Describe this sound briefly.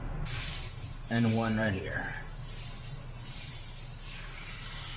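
Omni 3000 airbrush spraying pink paint: a hiss of air and paint that comes in long and short stretches as starbursts are sprayed.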